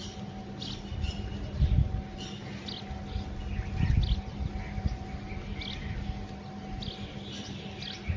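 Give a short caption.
Small birds chirping in short, scattered calls over a faint steady hum.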